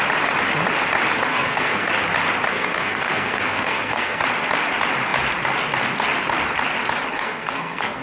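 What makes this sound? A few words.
applause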